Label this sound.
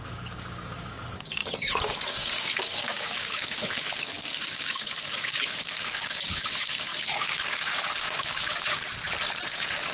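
water tap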